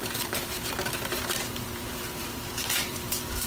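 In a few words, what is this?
paper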